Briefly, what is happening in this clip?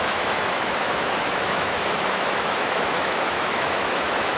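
Shallow, fast river rushing over rocks in rapids: a steady, even wash of water noise.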